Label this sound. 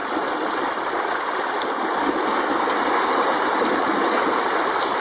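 soundscape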